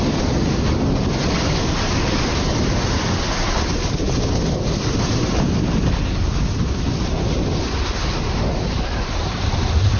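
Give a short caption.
Wind rushing over the microphone: a loud, steady noise heaviest in the low end.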